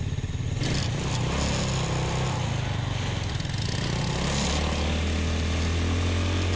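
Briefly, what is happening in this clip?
Off-road go-kart engine idling steadily.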